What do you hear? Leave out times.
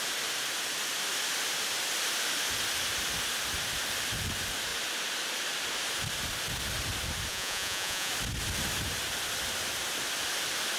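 Torrential thunderstorm rain driven almost sideways by storm-force wind: a dense, steady rushing.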